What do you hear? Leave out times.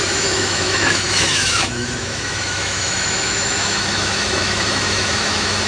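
Sharper Image centrifugal juicer's electric motor running steadily.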